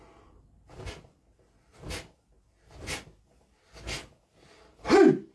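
A man's sharp, forceful exhalations, one with each kung fu strike, about one a second and getting louder. The last two are short voiced shouts falling in pitch: a spirit shout released with the strike.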